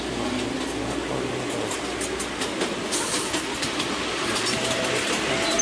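Ride on a miniature railway train pulled by a miniature Class 43 HST locomotive, running steadily along the track: an even rumble with scattered clicks of the wheels over the rails.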